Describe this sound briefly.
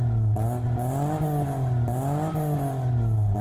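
A 2016 Toyota Wigo's 1.0-litre three-cylinder engine being revved over and over through an aftermarket catback exhaust.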